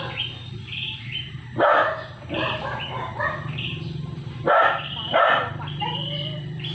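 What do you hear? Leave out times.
A dog barking in short single barks.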